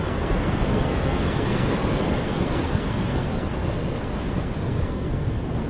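Ocean surf washing on the beach, a steady rush with wind mixed in.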